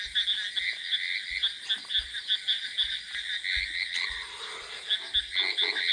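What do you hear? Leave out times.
Dense chorus of frogs calling, a fast pulsing trill that keeps up without a break.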